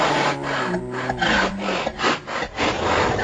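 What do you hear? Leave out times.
Sound-designed creature roars layered from real animal calls such as bull, horse, moose and cow. Long bellowing calls rise and fall in pitch.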